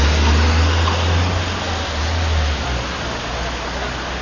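City street traffic noise: a low vehicle engine rumble, loudest for the first three seconds or so and then fading.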